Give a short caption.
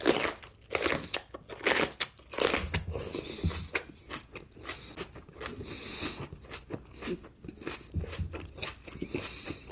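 Close-miked crunching bites and chewing of raw fruit and vegetables.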